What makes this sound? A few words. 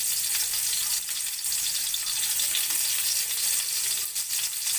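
frying garlic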